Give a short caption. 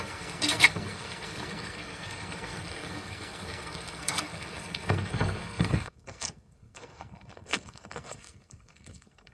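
Food sizzling in a frying pan, with sharp utensil clicks and scrapes over the steady sizzle.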